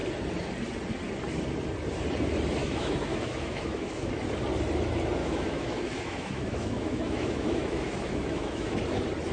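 Steady rush of wind on the microphone over the wash of sea water around a boat at rest on open water.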